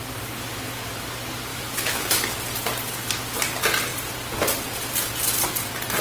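A gift bag and what is inside it rustling and crinkling in irregular crackles as hands rummage through it, starting about one and a half seconds in, over the steady hum of a fan.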